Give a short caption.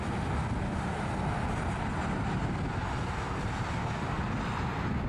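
Boeing 777-200F freighter's twin GE90 turbofans at takeoff thrust.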